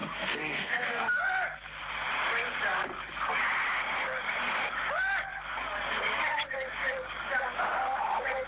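Police two-way radio recording: a badly wounded officer's voice calling for help, strained and unintelligible, over a narrow, hissy radio channel.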